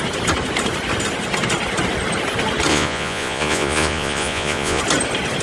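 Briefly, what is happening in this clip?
Riding in a miniature railway carriage behind a small steam locomotive: a steady running rumble of wheels on track, with irregular sharp clicks and knocks.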